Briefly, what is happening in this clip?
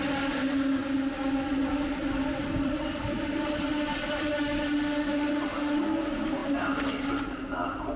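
ICE 1 high-speed train rolling into the platform and braking to a halt.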